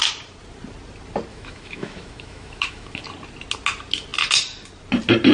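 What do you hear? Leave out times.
Snow crab leg shells cracking and snapping in the hands as the meat is picked out.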